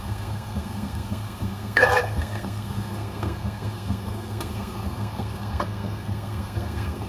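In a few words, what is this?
deep frying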